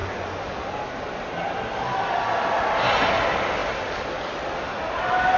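Steady background murmur of a large exhibition hall, with faint distant voices that swell a little one and a half to three and a half seconds in.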